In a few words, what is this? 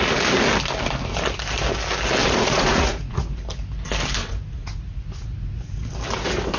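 plastic bag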